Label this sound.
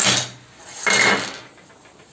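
plastic parts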